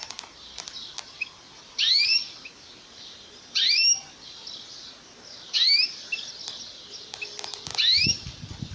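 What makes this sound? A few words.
canary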